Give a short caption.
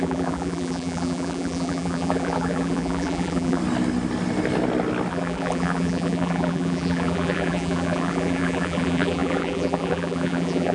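A steady mechanical drone with a fast pulsing beat, its low hum drifting slightly in pitch.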